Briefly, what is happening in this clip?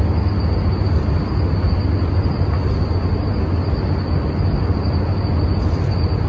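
Crickets trilling steadily and high-pitched, over a low steady hum.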